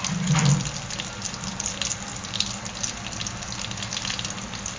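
Whole fish frying in hot oil in a pan: a steady sizzle with fine crackling, with a short low sound about half a second in. The sound cuts off suddenly near the end.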